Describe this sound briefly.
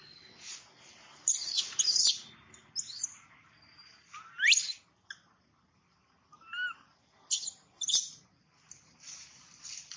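A baby long-tailed macaque crying: a string of short, high-pitched squeals and screeches in bursts, some sweeping sharply upward, with brief pauses between them.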